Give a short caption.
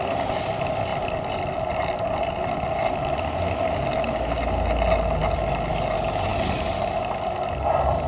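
Steady wind rush over a bicycle-mounted camera's microphone, with road noise from riding along a paved street.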